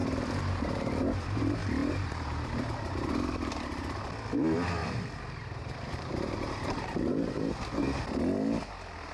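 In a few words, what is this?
dirt bike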